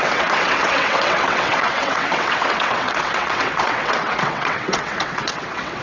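An auditorium audience applauding, dense clapping that slowly dies away towards the end.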